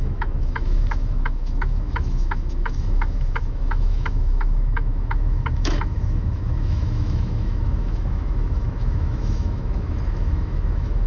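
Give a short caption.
Mercedes Actros truck engine running with a steady low rumble heard from inside the cab.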